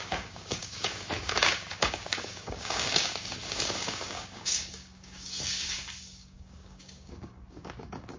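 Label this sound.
plastic sheeting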